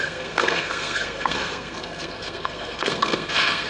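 Tennis ball struck by rackets in a baseline rally on a clay court: sharp pops, the loudest about half a second in, with more around a second and a half and near three seconds.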